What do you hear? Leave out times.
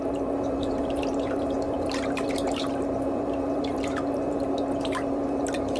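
A metal pedicure pick clicking and scraping faintly now and then as it cleans under and along the edge of a big toenail, over a steady low hum.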